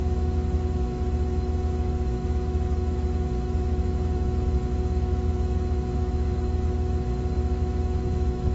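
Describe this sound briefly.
Steady electrical hum with several fixed tones over a constant hiss, unchanging throughout, with no other sound.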